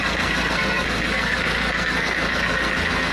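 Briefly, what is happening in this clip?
Band sawmill running steadily with an even mechanical drone.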